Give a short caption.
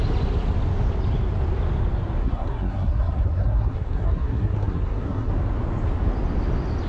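Steady low wind rumble and tyre noise from a Tesla Model X driving along a road, heard at a GoPro mounted on the car's front roof. The car is electric, so there is no engine sound.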